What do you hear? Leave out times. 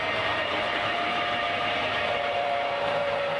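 Live band playing loud: a dense, distorted wall of guitar, bass and cymbal wash, with long held tones sounding over it.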